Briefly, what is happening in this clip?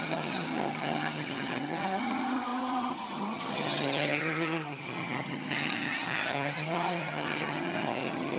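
Small rally hatchback's engine revving hard and dropping back over and over as it is driven through tight turns, with stretches of tyre squeal.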